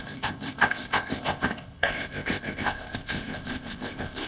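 Stone muller (batta) rubbing back and forth in quick strokes over a stone grinding slab (sil), rasping as whole cumin seeds and green chillies are ground into a paste. The strokes break off briefly just before two seconds in, then carry on.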